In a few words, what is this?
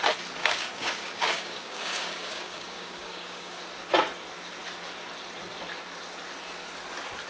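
knocking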